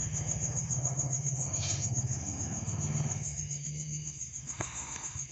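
Crickets chirping in a steady, evenly pulsing high trill. Under it runs a low hum that fades out about four seconds in.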